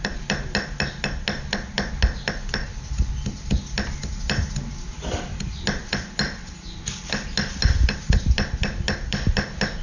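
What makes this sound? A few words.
knife chopping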